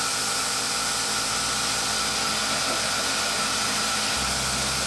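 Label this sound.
pressure washer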